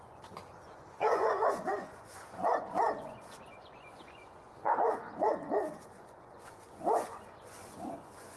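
A dog barking in short clusters of several barks each, with pauses of a second or two between the clusters.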